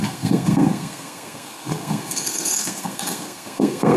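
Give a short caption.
Light clicks, scrapes and knocks of a rotary hammer drill's metal gear housing and armature being slid by hand into its plastic motor housing.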